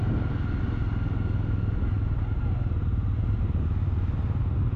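Jawa 42 motorcycle's single-cylinder engine running steadily under way, heard from the rider's seat.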